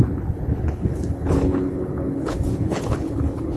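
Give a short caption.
A steady low mechanical hum, with scattered light knocks and footsteps.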